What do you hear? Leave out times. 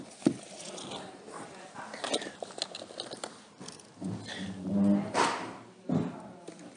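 Scattered light clicks and knocks of small objects being handled on a wooden dresser top.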